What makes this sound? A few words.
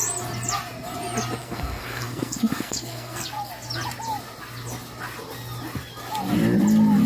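rooster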